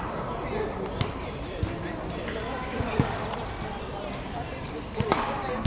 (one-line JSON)
{"title": "Shipilovskiy Proyezd, строение, Moskva, Russia - Evening in the park. 8 years later.", "date": "2019-04-30 18:30:00", "description": "Park, Volleyball, Badminton, Birds, Pedestrians.\nTascam DR-100 MkIII, int. mics.", "latitude": "55.61", "longitude": "37.69", "altitude": "178", "timezone": "Europe/Moscow"}